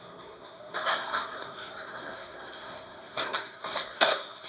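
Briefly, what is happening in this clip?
Metal mesh screen sections of a homemade diamond trommel clinking and clanking irregularly as they are handled and fitted together on the frame.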